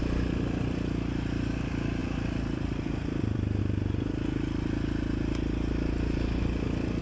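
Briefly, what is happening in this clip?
Yamaha Raptor 700 ATV's single-cylinder engine running steadily while under way.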